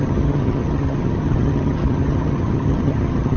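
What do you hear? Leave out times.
Steady in-flight cabin noise of an Airbus A320neo heard from a window seat: the rush of airflow and the running of its Pratt & Whitney PW1100G geared turbofan engines, with a faint steady hum above the rumble.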